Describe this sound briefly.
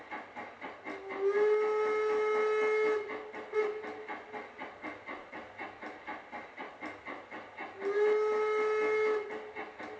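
Zimo MX699 sound decoder in an LGB model of an HF110C steam locomotive, playing recordings of the real engine.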